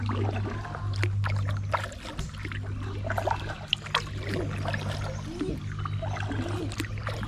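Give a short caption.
Water trickling and lapping along a kayak's hull as it moves slowly along the river, with small splashes and clicks, over a steady low hum.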